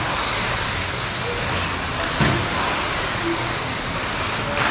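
Radio-controlled dirt oval sprint cars racing, their electric motors whining high and rising and falling in pitch with the throttle over a steady rushing noise. A brief knock comes just under two and a half seconds in.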